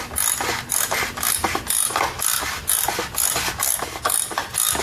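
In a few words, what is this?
ratchet wrench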